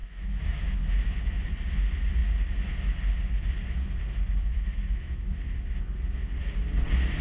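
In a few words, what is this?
wind noise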